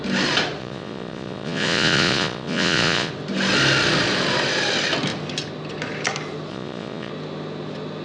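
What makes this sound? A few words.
sewing machine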